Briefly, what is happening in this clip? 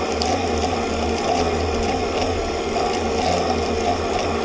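RC racing boat's motor and drive running, picked up by a camera mounted on the hull.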